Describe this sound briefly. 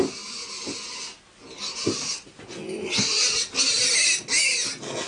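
A piglet squealing in repeated bursts as it is carried, with a few short knocks in between.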